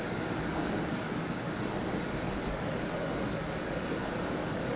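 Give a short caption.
MTR C-Train electric multiple unit running on the Ma On Shan Line, heard from inside the carriage: a steady rumble of wheels on rails and traction equipment.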